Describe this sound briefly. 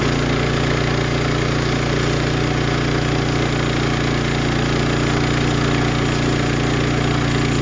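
Woodland Mills HM122 portable bandsaw mill running steadily as its band blade cuts through a cedar log.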